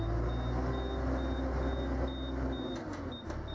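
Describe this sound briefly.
JCB telehandler's diesel engine revving up and down repeatedly as it manoeuvres and loads silage.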